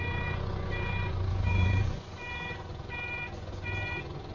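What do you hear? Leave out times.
Flatbed tow truck reversing.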